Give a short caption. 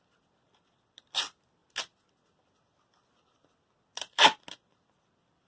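Short crackling noises of craft materials being handled.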